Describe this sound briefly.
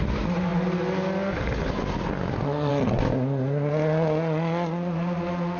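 Ford Escort WRC's turbocharged engine accelerating hard, its pitch climbing through each gear and dropping at the shifts.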